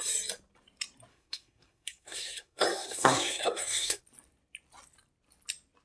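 Close-up eating sounds: a bare hand mixing rice with egg-curry gravy on a metal plate, with wet squishing and small clicks and taps of plate and bowl, loudest about two and a half to three and a half seconds in, with chewing in between.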